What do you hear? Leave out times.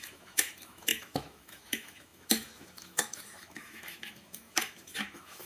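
Metal forks clinking and scraping on plates in sharp, irregular clicks, with some chewing between them.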